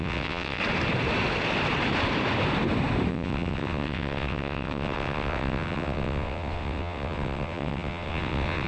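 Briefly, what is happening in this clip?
Wind buffeting the microphone over small waves washing on a sandy shore.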